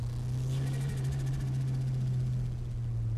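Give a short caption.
Nissan S15 Silvia's turbocharged SR20 four-cylinder running steadily at low revs while driving, heard from inside the cabin as a loud low drone.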